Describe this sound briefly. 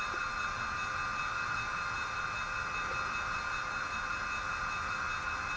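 Steady whine and running noise of H0-scale model trains operating on the layout.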